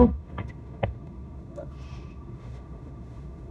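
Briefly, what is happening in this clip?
Steady low rumble of a moving car heard from inside the cabin.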